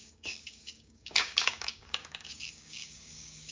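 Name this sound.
handling noise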